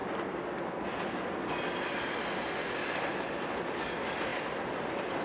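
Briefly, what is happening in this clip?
Two GE B23-7 diesel-electric freight locomotives working steadily as the train rounds a curve: a continuous engine drone and rolling wheel noise, with faint high squeals from the wheels on the curve and a few sharp clanks.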